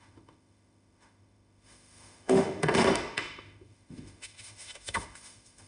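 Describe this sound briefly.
Handling noise from Wahl Magic Clip cordless hair clippers.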